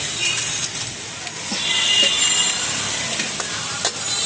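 Rice-flour batter sizzling in small hot iron pans over gas burners as it is ladled in, with a metal ladle scraping. A few short metal clinks of pan lids come about three and a half seconds in.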